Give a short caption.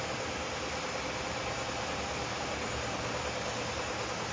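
Diaper production line running at speed: a steady, dense machine noise with a constant low hum.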